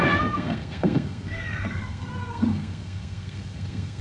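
A cat meowing twice. The louder call comes at the start, and a second call falls in pitch about one and a half seconds in.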